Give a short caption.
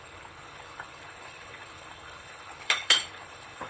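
Soup simmering in a stainless steel pot with a steady hiss while a white soup spoon stirs it, clinking against the pot a few times.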